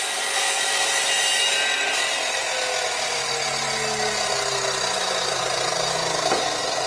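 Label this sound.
mitre saw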